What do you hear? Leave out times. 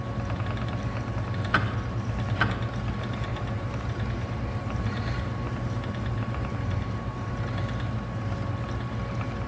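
Ashford Elizabeth II spinning wheel running steadily under treadling, with a few light clicks; the wheel is out of balance and in need of oiling.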